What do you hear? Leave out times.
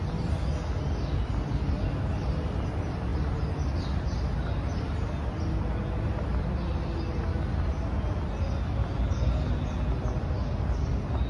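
Small birds chirping.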